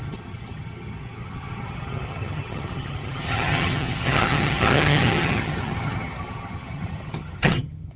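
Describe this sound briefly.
A 1966 Chevrolet Impala SS's 327 small-block V8 running and revved several times.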